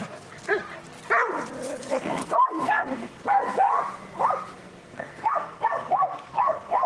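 Dogs at play barking in a quick string of short, fairly high barks, about two or three a second, with a brief pause partway through.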